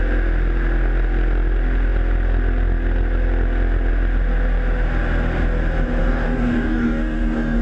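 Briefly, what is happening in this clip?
The Maule M5-235's 235-horsepower Lycoming six-cylinder engine and propeller run steadily at high power through a takeoff roll on grass, with wind rushing over the wing-mounted microphone.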